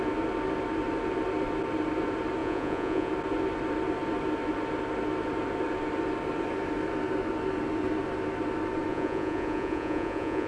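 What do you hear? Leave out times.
Cooling fan of a multi-line argon-ion laser running: a steady rush with a constant high whine over it.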